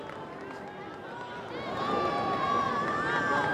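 A crowd of voices murmuring, then shouting and cheering louder from about halfway through, with long held calls over one another.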